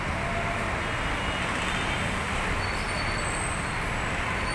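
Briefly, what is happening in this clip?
Steady heavy road traffic: engines of buses, trucks, cars and motorcycles running and moving through a busy intersection.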